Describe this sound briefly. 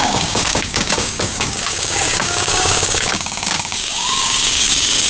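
Airsoft rifles firing in single shots and short bursts, a sharp clattering of shots throughout.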